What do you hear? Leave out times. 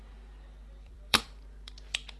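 A few sharp clicks and knocks from a soldering iron and the plastic speaker housing being handled on a wooden bench.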